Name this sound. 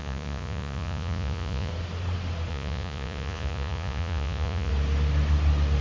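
engine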